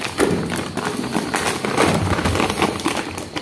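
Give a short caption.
A plastic flour packet crinkling and rustling as wheat flour is poured from it into a metal bowl.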